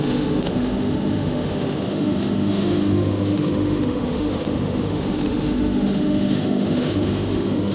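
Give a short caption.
Woven polypropylene sacks rustling and crinkling as they are handled, flipped and stacked.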